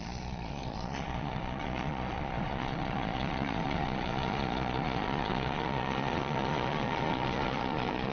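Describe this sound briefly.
Diesel switcher locomotive's engine running steadily as it passes close by, with the wheels of the passenger coaches rolling on the rails.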